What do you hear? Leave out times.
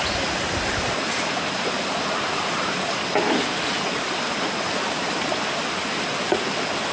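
A small stream running steadily, with scattered light clicks and knocks.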